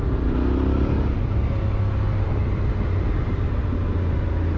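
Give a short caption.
Yamaha Ténéré 700's parallel-twin engine running under way through an Akrapovič exhaust, rising in pitch a few times as it accelerates.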